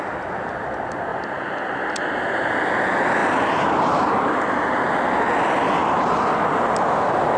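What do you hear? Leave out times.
Air tanker's engines on a landing approach: a loud, steady rushing engine noise with a swirling sweep through its hiss.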